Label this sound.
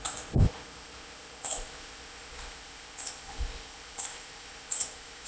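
computer mouse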